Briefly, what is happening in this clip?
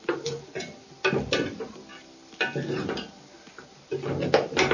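A wooden spatula stirring chicken pieces through a hot, sizzling onion and tomato mixture in a coated cooking pot, with repeated irregular scrapes and knocks against the pot.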